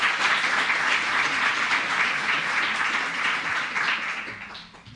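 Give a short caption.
Audience applauding.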